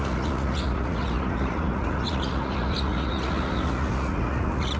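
Steady low rumble of background noise, with a few faint, short bird calls scattered through it.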